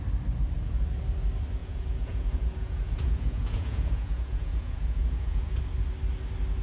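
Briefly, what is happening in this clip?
Scania N230UD double-decker bus's five-cylinder diesel engine and running gear, heard from the upper deck while driving on a wet road: a loud, steady low rumble whose engine note shifts a few times as the bus changes speed, with a few short rattles or clicks now and then.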